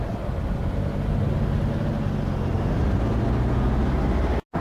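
Road traffic at a railway level crossing: car engines idling and pulling away across the tracks as the boom gates lift, a steady low rumble. The sound cuts out for a moment near the end.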